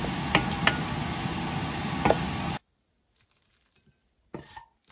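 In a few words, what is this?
spatula stirring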